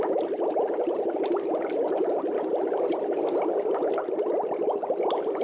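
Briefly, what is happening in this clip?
Fish tank bubbles: a steady, dense bubbling with many small pops.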